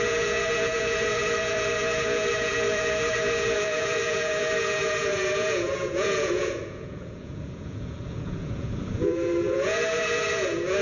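Shay steam locomotive's chime whistle blowing two long blasts, each a chord of several notes at once that wavers in pitch as it tails off. Steam hisses in the gap of about two seconds between them.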